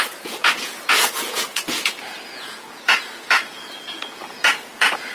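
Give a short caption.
A string of about a dozen short, sharp clicks or snaps at irregular intervals, some coming in quick pairs.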